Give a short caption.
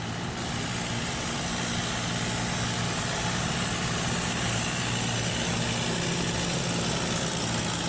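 Boat engines running steadily: a cargo barge's engine and a small boat's long-tail outboard motor.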